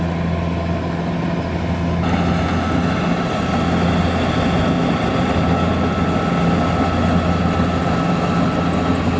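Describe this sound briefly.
Kubota DC-70 combine harvester's diesel engine running steadily under load as the machine harvests rice, a low steady drone.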